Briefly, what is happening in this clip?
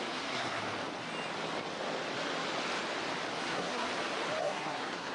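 Small waves washing in and out on a sandy shore: a steady, continuous rush of surf.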